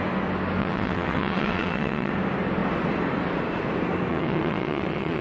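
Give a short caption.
Twin jet engines of a Citilink Airbus A320 airliner running at taxi power: a steady rush of noise with a low hum underneath.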